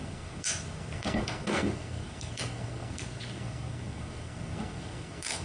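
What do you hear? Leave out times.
Small cut pieces of art glass clicking and tapping as they are handled and set down, a handful of scattered sharp clicks with quiet between.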